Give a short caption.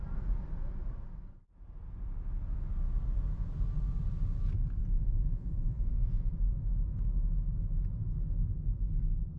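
Steady low rumble inside the cabin of a BMW 218i Active Tourer (F45) driving in city traffic: road noise and its 1.5-litre petrol engine.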